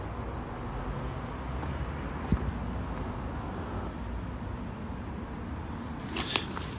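Crunching and crackling of broken glass and debris underfoot: a quick cluster of sharp crunches near the end, over steady low background noise with a couple of faint clicks earlier.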